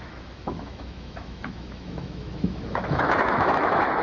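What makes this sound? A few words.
snooker balls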